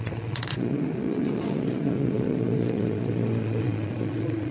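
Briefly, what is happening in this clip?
A steady low rumble of background noise.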